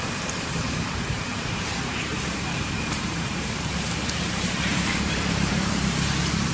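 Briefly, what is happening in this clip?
Steady low rumble of outdoor background noise, like distant road traffic, with a few faint clicks.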